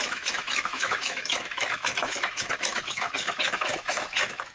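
Wire whisk beating a runny egg-and-milk custard mix in a plastic bowl: a quick, continuous run of clicking strokes against the bowl, stopping near the end.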